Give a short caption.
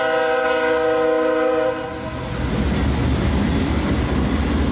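Diesel freight locomotive's multi-note air horn sounding six long and short blasts as it works over a grade crossing. After the last blast comes the steady low rumble of the locomotives and freight cars rolling past.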